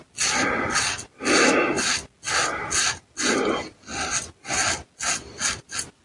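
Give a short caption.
Parker Variant adjustable double-edge safety razor, set to 3, scraping through lathered stubble in a rapid series of short strokes, each a brief rasp with a short gap between.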